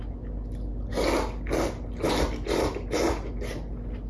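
Tsukemen noodles slurped from the dipping soup: a run of six short slurps about two a second, starting about a second in, the last one weaker.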